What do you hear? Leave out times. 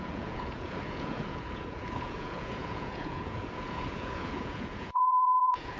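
Steady wind noise on the microphone over gently lapping sea.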